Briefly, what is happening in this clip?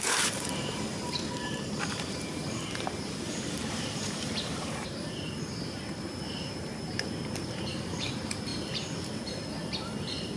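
Outdoor ambience.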